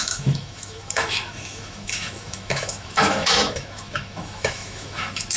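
Small, scattered clicks, cracks and rustles of people eating shrimp and crab with their hands, peeling shells at the table, with a louder clatter about three and a half seconds in.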